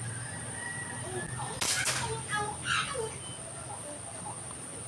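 A single sharp scoped-rifle shot at a waterhen, about two seconds in, with a second smaller crack a fraction of a second after it, followed by a few short chirpy sounds.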